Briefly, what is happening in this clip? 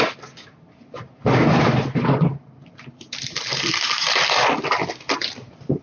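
A box of trading cards and its foil packs being torn open by hand: a run of irregular ripping, tearing and crinkling noises of cardboard and wrapper, in short bursts with brief pauses.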